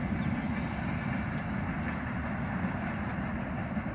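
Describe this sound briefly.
Freight train's cars rolling away along the track: a steady low rumble of wheels on rail, slowly fading.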